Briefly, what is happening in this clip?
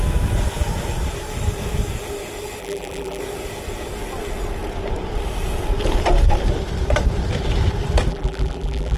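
Wind rushing over the microphone of a bicycle-mounted action camera while riding, with a low rumble of tyres on the road.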